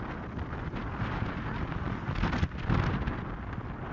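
Wind buffeting the microphone in the open bed of a moving pickup truck, over the steady rumble of the truck on the road. A gust surges, drops away briefly and surges again about two and a half to three seconds in.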